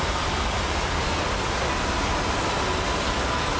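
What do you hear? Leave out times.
A loud, steady wash of noise from many video soundtracks playing at once and blending together, with no single sound standing out; a faint steady tone sits in the mix.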